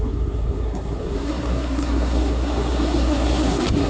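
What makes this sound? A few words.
diesel engine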